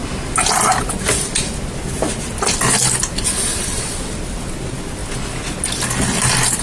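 Hand-squeezed dosing gun with a plastic syringe being pumped, clicking and squelching in a few separate strokes, the loudest about two and a half seconds in, as it sucks coloured water up a plastic hose through a check valve. The squelch goes with the small air leak at the hose joint, which the maker notices right after.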